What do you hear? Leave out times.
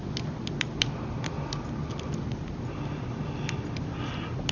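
Lock pick and tension wrench working the pin tumblers of an Abus oval padlock: faint, irregular metallic clicks and light scrapes as the pins are lifted and set, over a low steady hum.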